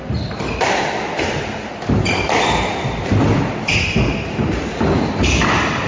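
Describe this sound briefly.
Squash rally.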